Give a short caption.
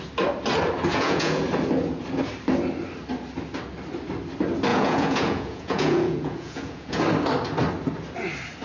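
A welded-in steel sheet-metal panel being worked into a tight spot in a car's body, clanking and scraping against the surrounding metal as it is pushed and bent into place: a string of irregular metallic clanks and rattles.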